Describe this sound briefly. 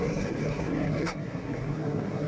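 Turboprop aircraft engines heard from inside the cockpit, running with a steady hum and a high whine.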